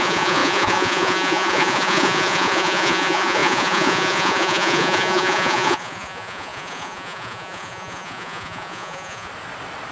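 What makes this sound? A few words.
stream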